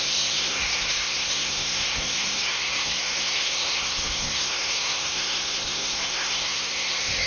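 Angle grinder running with its disc grinding against a steel edge: a loud, steady, harsh grinding hiss with a faint motor whine under it.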